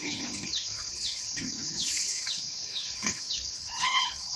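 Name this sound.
pig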